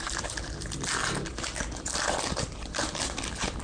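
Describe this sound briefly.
Shiny wrapper of a trading-card pack being torn open and crinkled.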